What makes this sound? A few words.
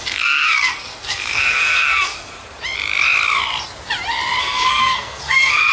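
animal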